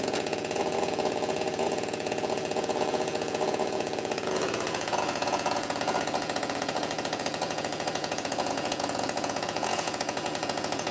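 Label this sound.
chainsaw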